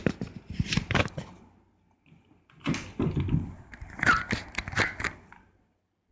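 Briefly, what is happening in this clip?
Handling noise: quick runs of clicks, taps and rustles as things are picked up and moved on a wooden table.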